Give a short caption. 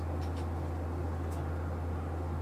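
Steady cabin noise inside a Boeing 737-800 in flight: a strong low drone from the CFM56 engines and rushing airflow, with a few faint ticks.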